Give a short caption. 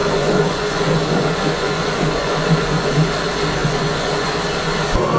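A smartphone set down on a wooden table with a single sharp knock.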